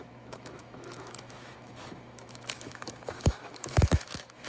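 Thin plastic bag crinkling faintly as it is handled. Several loud, sharp clicks in the last second and a half.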